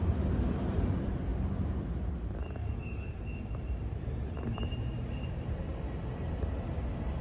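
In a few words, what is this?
vehicle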